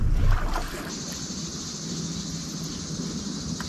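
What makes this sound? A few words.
insects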